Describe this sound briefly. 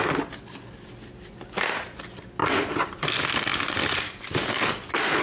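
A deck of tarot cards being shuffled by hand.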